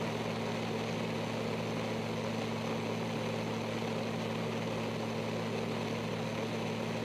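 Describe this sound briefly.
Extra 300L's Lycoming flat-six engine and propeller droning steadily in level flight, heard from inside the cockpit, with an even hum and no change in power.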